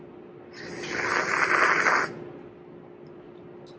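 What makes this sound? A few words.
breathing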